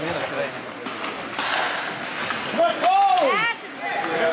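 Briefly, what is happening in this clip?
Rink-side spectators at a youth ice hockey game shouting and calling out over the play, with sharp knocks of sticks and puck against the boards.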